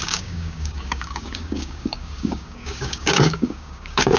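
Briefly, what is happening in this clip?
Cosmetic products and their packaging being handled and put away: crinkling and rustling with irregular knocks and clicks as items are picked up and set down.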